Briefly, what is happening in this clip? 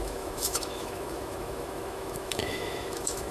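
Scattered knocks and clicks of a carburettor and tools being handled on a workbench during its strip-down.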